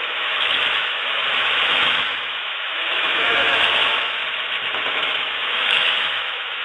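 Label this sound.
mechanism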